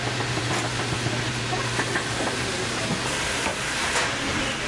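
Leather skiving machine at work: a steady motor hum under a scraping hiss as leather is thinned. The hum drops out about three seconds in while the hiss goes on.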